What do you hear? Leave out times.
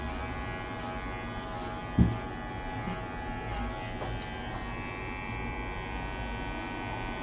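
Electric hair clippers running with a steady buzz as they cut the hair short.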